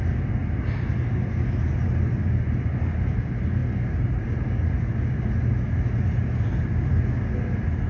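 Steady low rumble and hum with a faint steady high tone above it, unchanging throughout.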